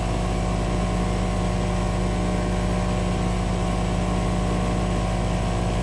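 Small outboard motor on a 24 ft Strider Club catamaran, running steadily under way: a constant engine drone with a steady pitch.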